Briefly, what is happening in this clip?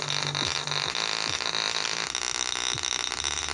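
A JBL cylindrical portable speaker pushed hard on a bass test, playing deep, distorted bass with a buzzing rattle as a golf ball bounces on its vibrating bass radiator.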